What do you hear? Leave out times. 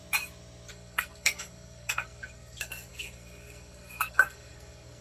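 Metal spoons and chopsticks clinking against small metal bowls and pans during a meal.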